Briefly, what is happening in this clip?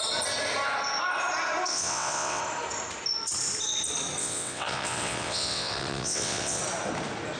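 Futsal players' shoes squeaking repeatedly on the sports-hall court floor as they run and turn, short high-pitched squeaks scattered through the play, echoing in the large hall.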